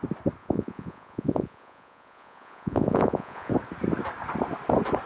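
Rustling and knocking from the handheld camera being moved, with wind on its microphone. It comes in two irregular bursts with a short lull between them, and the second burst is the louder.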